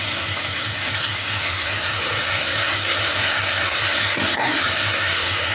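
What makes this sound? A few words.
frying food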